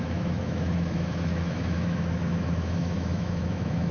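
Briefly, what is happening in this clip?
Kubota rice combine harvester running steadily while cutting and threshing rice, its diesel engine giving a constant low hum.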